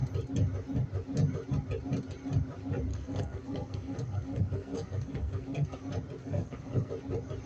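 Washing machine running: a quick, irregular run of low thuds, about three to four a second, over a steady hum.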